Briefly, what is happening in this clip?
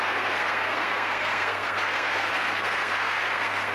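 Large theatre audience applauding after a punchline.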